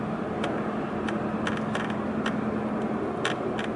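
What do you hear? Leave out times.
Steady harbour ambience: a low, steady hum under a noisy wash.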